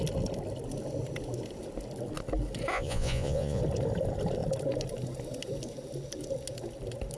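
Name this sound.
scuba bubbles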